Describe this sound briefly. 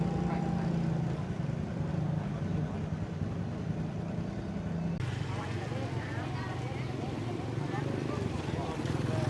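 Busy street sound: people talking in the background over the steady hum of a running motor vehicle engine.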